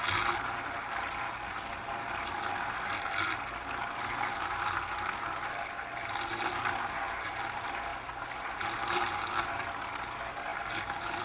Sound effects > Natural elements and explosions
WATRMvmt-Blue Snowball Microphone, CU Swirling Nicholas Judy TDC
water, gurgle, Blue-Snowball, swirl, Blue-brand